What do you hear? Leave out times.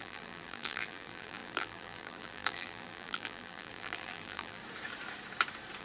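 Scattered small plastic clicks and taps, about eight of them spread irregularly, as the small gauge needles and pry tool are handled on a truck instrument cluster, over a steady low hum.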